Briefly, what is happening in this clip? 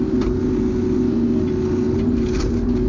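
Kubota U-35-4 mini excavator's diesel engine running steadily at working speed, with a few sharp knocks along the way.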